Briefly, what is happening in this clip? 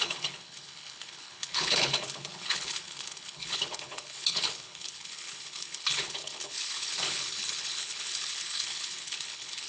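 Rice vermicelli sizzling in a hot wok as it is fried, stirred and tossed with a metal spatula that scrapes and knocks against the wok. The hiss is steady, with frequent sharp scrapes and clicks, a few of them louder.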